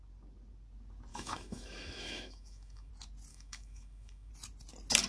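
Small handling noises from a plastic super glue tube and the plastic dashboard compartment: a faint rustle, scattered light clicks, then a busier run of clicks and rustling near the end.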